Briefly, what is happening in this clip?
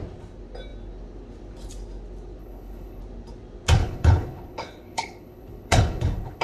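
Kitchen knife knocking and clicking on a cutting board as garlic is cut, in irregular single taps and small clusters rather than a steady chopping rhythm.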